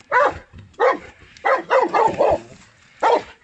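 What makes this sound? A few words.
dog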